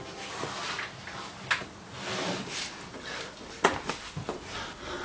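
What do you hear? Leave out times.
Scattered soft knocks, taps and rubbing from a person crawling on hands and knees over carpet out of a cluttered cupboard, with a few sharper clicks.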